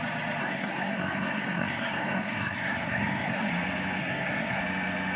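Diesel truck engine sound of a large radio-controlled model semi-truck running steadily under load as it tows a full-size SUV, its pitch rising a little past two seconds in and then holding.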